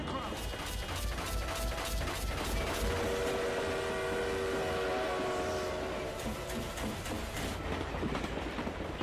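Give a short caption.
A moving train: a multi-tone train horn sounds several long blasts over the rumble and rapid clatter of the wheels.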